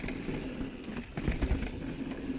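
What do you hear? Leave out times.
Mountain bike descending a rough dirt forest trail: continuous tyre noise on dirt with frequent rattling knocks as the bike goes over rocks and roots.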